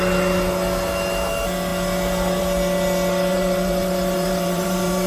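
Fire engine's electric-hydraulic cab-tilt pump running with a steady hum as the cab tilts forward off the chassis.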